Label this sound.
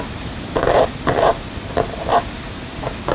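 paintbrush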